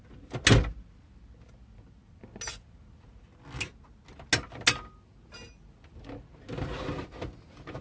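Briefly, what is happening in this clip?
Clicks, knocks and scraping as a VW Touareg's factory radio, a metal-cased unit, is unlocked with metal removal keys and pulled out of the dashboard. There are sharp knocks.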